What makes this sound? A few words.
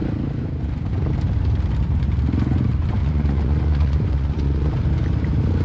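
motorcycle engine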